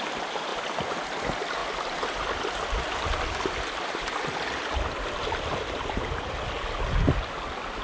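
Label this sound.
stream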